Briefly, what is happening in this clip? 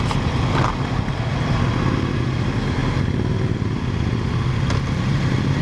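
Sport motorcycle's engine running at road speed, heard from a mount on the bike with wind rushing past. Its revs rise and fall several times as the throttle is opened and closed.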